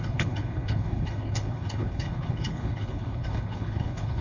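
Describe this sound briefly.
Wood fire burning faintly in a tin-can gasifier stove: scattered small crackles and ticks over a low steady rumble.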